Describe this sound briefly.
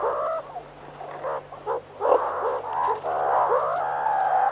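Meerkats calling.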